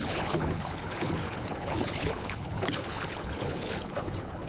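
Sea water washing and slapping against a boat's hull right at the microphone: a steady wash broken by irregular small splashes, over a faint steady low hum.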